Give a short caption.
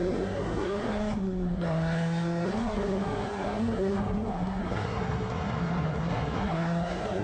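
Drift car's engine, heard from inside the cabin, held high and revving up and down as the car slides through the corners.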